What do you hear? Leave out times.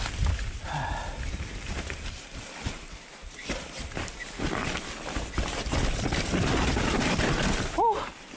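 Mountain bike ridden fast down a rough forest dirt trail: steady tyre noise on dirt with the bike rattling and knocking over bumps.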